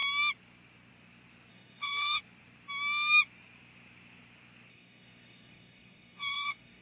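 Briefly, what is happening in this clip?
Bald eagles calling on the nest.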